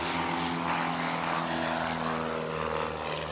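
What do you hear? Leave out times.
Piston propeller aircraft engines droning steadily as a smoke-trailing biplane and a high-wing light monoplane fly past in formation.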